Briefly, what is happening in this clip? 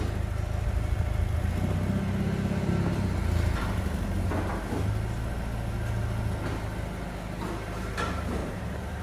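Mercedes-AMG CLA 35's turbocharged 2.0-litre four-cylinder engine running at idle and low revs while the car creeps along slowly, still on its factory exhaust with the particulate filter fitted.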